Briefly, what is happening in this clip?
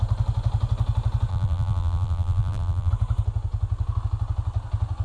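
Yamaha Sniper 150's single-cylinder engine idling.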